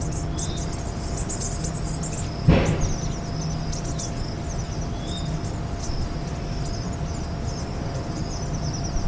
neoscenes: birds on the porch
CO, USA